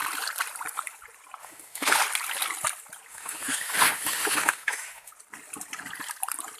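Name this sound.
water splashing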